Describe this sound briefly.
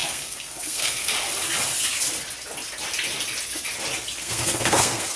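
Water spraying from a hose onto pigs and a wet concrete floor.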